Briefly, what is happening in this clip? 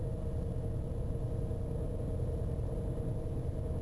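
A ferry's engines running steadily under way.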